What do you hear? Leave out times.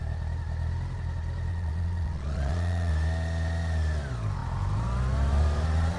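1999 Yamaha YZF-R6's 600 cc inline-four engine, heard from the bike inside a tunnel.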